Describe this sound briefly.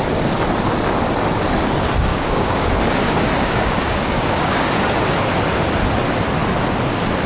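Stormy sea breaking on a rocky shore in strong wind: a steady, unbroken wash of surf and wind.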